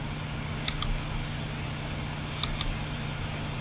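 Computer mouse clicking, two quick pairs of clicks about a second in and again near three seconds, over a faint low hum.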